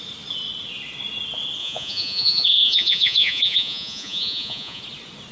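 Wild birds calling and chirping over a faint background of insects, with a quick run of loud, repeated chirps about two and a half seconds in that lasts just over a second.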